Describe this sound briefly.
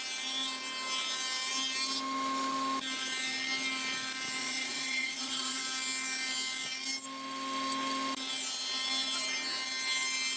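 Spindle shaper running with a Co-Matic power feeder pushing boards past the cutter, which profiles one board after another. Under the steady machine whine.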